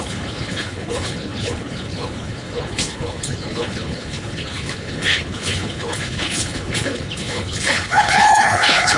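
Chickens clucking, with a rooster crowing once about seven and a half seconds in, the loudest sound here.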